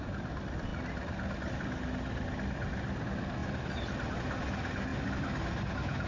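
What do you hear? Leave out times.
CC 201 diesel-electric locomotive engine running under load as it pulls a passenger train out of a station, a steady low drone with a constant hum, growing gradually louder.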